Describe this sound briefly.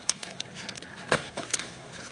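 Close handling noises as a collapsible candle lantern is taken from its case, set down on a thin metal stand and pulled open: scattered sharp clicks and taps, with a few stretches of rustling from gloves and clothing.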